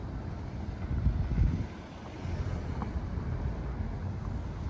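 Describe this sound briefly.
Wind buffeting the microphone over outdoor traffic noise.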